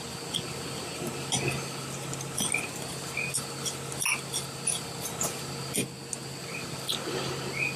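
Small, scattered metallic clicks and ticks from a hand driver turning the rear-sight screws into a Glock slide, with two sharper clicks about four and six seconds in.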